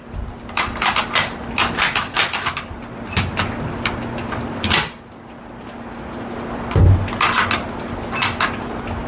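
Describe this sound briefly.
Sharp metal clicks and clacks from an M1 Garand rifle being handled and worked in its wooden stock.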